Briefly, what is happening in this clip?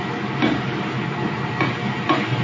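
Meat sizzling in a sauced frying pan while a wooden spatula stirs it, knocking and scraping against the pan at irregular intervals.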